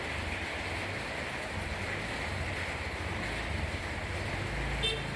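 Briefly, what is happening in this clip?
Steady rain hiss on a paved lane.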